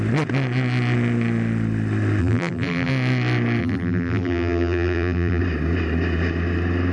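Racing prototype's Honda two-litre four-cylinder engine heard from the cockpit, its revs falling steadily with two short throttle blips about two seconds apart, like downshifts as the car slows.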